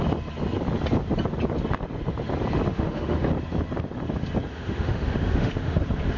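Open-sided game-drive vehicle driving over a bumpy dirt track: engine running, the body rattling and knocking over the ruts, and wind buffeting the microphone.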